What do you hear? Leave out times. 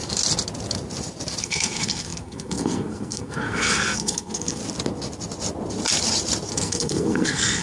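Rustling of leafy citrus branches with scattered sharp clicks.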